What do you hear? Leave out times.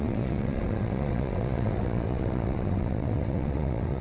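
Husqvarna Svartpilen 401's single-cylinder engine under way, its pitch climbing several times as it accelerates and dropping back between climbs, as with throttle changes and gear shifts.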